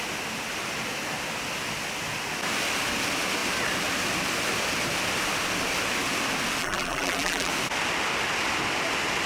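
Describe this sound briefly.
Steinsdalsfossen waterfall crashing down, a loud steady rush of falling water heard close up from the path behind the water curtain.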